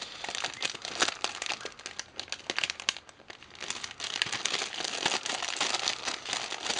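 Clear plastic packaging crinkling and crackling as hands open and handle it, with a brief lull about halfway through.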